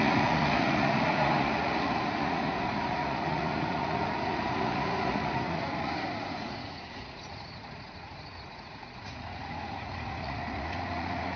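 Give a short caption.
Nissan Diesel V8 dump truck's engine running under load as the tipper body is raised, with a wavering whine over the engine note.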